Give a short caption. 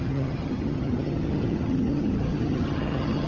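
A steady low rumble.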